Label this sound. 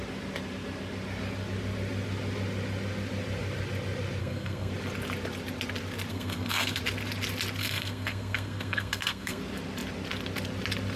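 plastic packaging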